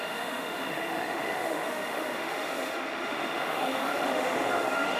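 Alstom Citadis tram running past at close range, its wheels rolling on the rails, with steady high-pitched whining tones over the rumble. It gets a little louder near the end.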